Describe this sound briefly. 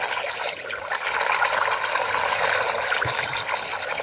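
Water swirling down a large whirlpool vortex into a drain hole.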